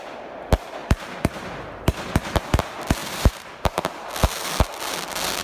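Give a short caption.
Stinger brand Yellow Jacket fireworks cake firing its 49 shots.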